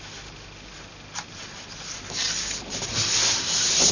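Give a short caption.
Sheets of cardstock being handled by hand.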